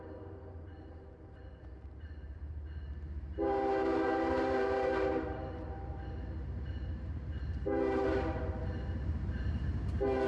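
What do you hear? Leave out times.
Horn of a Norfolk Southern GE diesel locomotive sounding for a grade crossing.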